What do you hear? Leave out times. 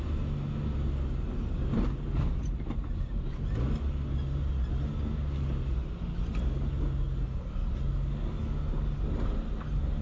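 Suzuki Khyber's 993 cc three-cylinder G10 petrol engine running as the car drives along, heard from inside the cabin.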